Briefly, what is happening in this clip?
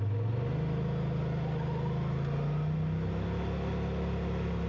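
A 4x4's engine heard from inside the cab as it drives.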